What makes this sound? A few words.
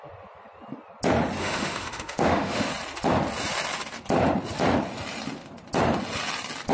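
fireworks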